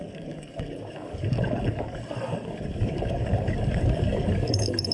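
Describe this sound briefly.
A scuba diver's regulator heard underwater through a GoPro housing.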